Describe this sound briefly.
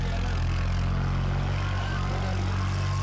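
Diesel tractor engine running loud and hard at steady high revs while the tractor is balanced on its rear wheels and spun in a wheelie stunt.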